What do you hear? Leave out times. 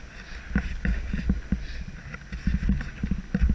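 Snowboard sliding and scraping down choppy snow, with swells of hiss as the edge cuts through the turns and irregular low thuds as the board chatters over bumps, heard close up on a rider-mounted camera.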